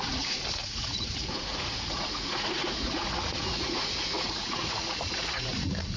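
Water splashing and sloshing as a young Asian elephant moves about in a shallow pond, in small irregular splashes throughout.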